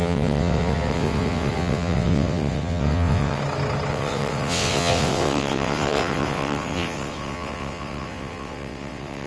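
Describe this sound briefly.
Ikarus 412 city bus heard from inside: the diesel engine and driveline run steadily with a whine.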